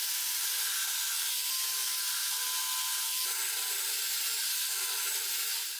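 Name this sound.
power tool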